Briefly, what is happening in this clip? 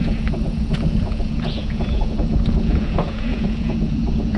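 A small fishing boat on the water: a steady low hum, with scattered light clicks and knocks.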